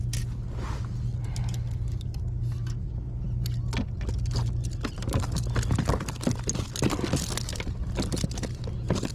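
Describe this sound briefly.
Handling noise in an inflatable boat.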